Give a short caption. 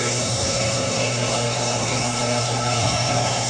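Electric trimmer running steadily with a buzz as it is drawn over facial hair.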